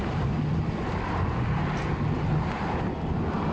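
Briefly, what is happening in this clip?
Heavy city road traffic: a steady rumble of passing vehicle engines, with wind buffeting the microphone.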